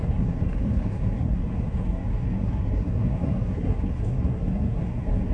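Steady low rumble of tires, road and engine inside the cab of a moving vehicle at highway speed, with a faint thin steady tone above it.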